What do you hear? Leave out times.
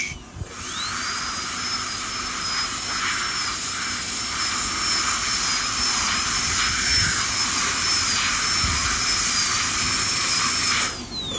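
High-speed dental handpiece whining as its small round bur cuts decay out of an upper front tooth to prepare it for a composite filling. The whine's pitch dips and wavers as the bur bears on the tooth, and it breaks off briefly a few times before starting again.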